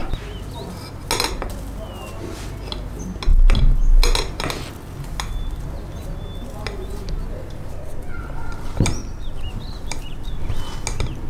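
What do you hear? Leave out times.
Clinks and knocks of a glass bowl and a metal sieve being set down and handled, with the soft sound of thick blended beetroot pulp being poured out.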